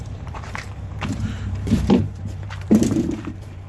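Two loud knocks, one about two seconds in and a sharp one just before three seconds, with lighter knocks and rustling between them, over a steady low hum.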